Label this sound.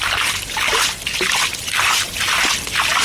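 water splashing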